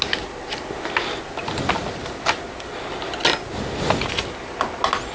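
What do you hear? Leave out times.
Light clicks and taps of a laptop's bottom case and small tools being handled and set down on a silicone repair mat. About a dozen scattered clicks.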